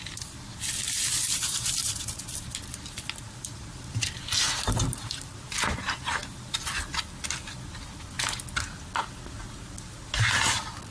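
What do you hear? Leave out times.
A spatula stirring a thick chicken and potato curry in a pot: irregular wet scrapes and squelches, with several sharp clicks of the spatula against the pot.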